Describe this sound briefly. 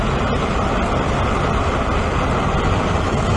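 DC TIG welding arc on a steel plate, with a tungsten electrode on straight polarity.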